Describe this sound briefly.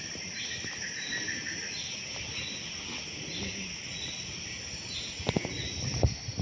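Steady high-pitched chorus of insects.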